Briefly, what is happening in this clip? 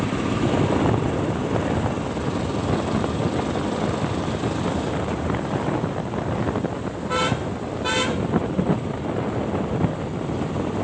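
Steady rumble of a motorcycle riding through traffic, with wind noise on the helmet-mounted microphone.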